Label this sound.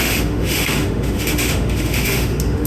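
handling noise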